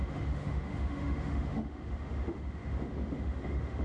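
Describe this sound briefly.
Diesel-electric freight locomotives, led by a GE AC44i, passing close at low speed with a deep, pulsing engine rumble. A steady high-pitched whine runs underneath, and scattered clicks and clacks come from the wheels over the rail joints.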